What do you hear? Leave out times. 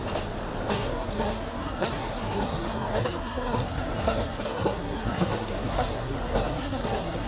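Running sound from inside a KiHa 40 diesel railcar under way: steady engine and wheel noise, with the clickety-clack of the wheels passing over rail joints throughout.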